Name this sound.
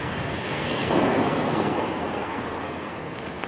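ocean waves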